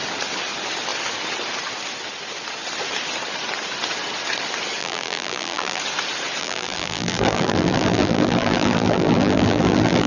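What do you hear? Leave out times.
Steady heavy rain hissing throughout, with rolls of thunder.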